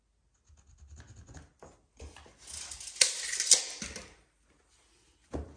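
Carpet rubbing and scraping as it is handled and worked into place, louder and hissier in the middle, with two sharp clicks there and a single dull thump near the end.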